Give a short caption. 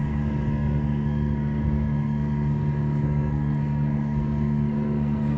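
Jet airliner cabin noise in flight: a loud, steady engine drone with a constant low hum that does not change in pitch.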